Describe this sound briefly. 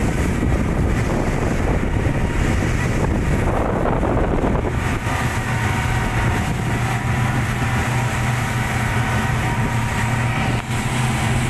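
Rescue boat under way in a choppy sea: wind buffeting the microphone and water rushing past the hull.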